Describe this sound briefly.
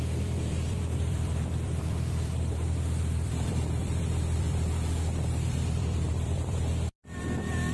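Small passenger ferry's engine running at a steady pace under way, with water churning in the wake and wind buffeting the microphone.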